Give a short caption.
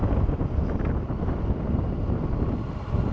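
Wind buffeting the camera microphone over the running parallel-twin engine of a Kawasaki Versys 650 motorcycle riding along a rough dirt road.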